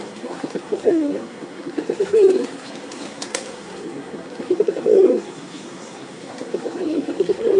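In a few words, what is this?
dove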